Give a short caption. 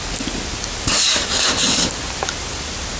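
Hobby knife blade scoring a thin vacuum-formed plastic fairing.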